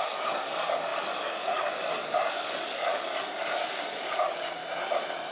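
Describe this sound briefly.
Steam railway sounds: a steady steam hiss with a regular clicking like wheels over rail joints.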